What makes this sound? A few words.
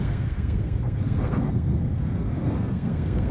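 wind and water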